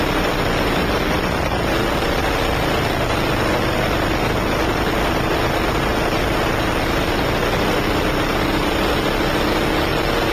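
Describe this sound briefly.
A 9 hp go-kart engine running hard, heard from on board, its pitch rising and falling again and again as the kart speeds up on the straights and slows for corners. It runs over a constant rushing noise.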